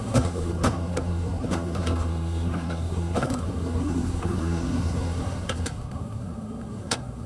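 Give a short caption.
Excavator engine running steadily under the machine's working mechanism.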